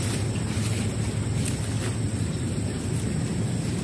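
Steady low rumble of wind on the microphone, with a couple of faint sharp snips as sweet potato vines are cut with scissors.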